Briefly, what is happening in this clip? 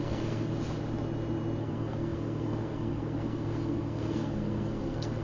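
A steady low hum runs throughout.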